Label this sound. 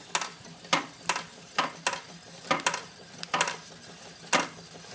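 toy steam engine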